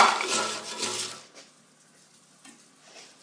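French fries sliding and tumbling out of a tilted air fryer basket onto a plate, a rattling clatter of fries against basket and plate that stops about one and a half seconds in.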